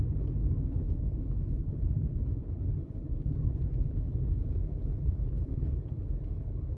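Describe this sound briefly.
Steady low rumble of a car's engine and tyres heard from inside the cabin while driving in traffic.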